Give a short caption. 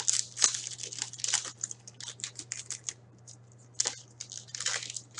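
Foil wrapper of a trading-card pack being torn open and crinkled by hand.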